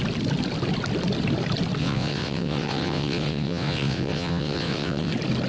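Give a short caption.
Water rushing and splashing steadily, the churn of a moving boat's wake, with small splashes scattered through it.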